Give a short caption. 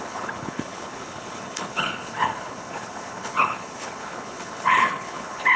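Ruddy shelduck calling.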